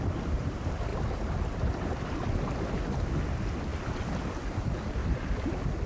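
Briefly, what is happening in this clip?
Wind buffeting the microphone over the rush and slap of choppy water against the hull of a Montgomery 15 sailboat under sail.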